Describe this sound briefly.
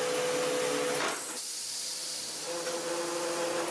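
Sawmill log haul chain conveyor running as it drags a log up out of the log pond: a steady mechanical whine over a broad hiss.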